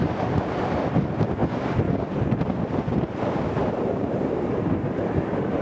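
Strong wind buffeting the microphone, a loud, gusty, rushing rumble that fluctuates constantly and masks everything else.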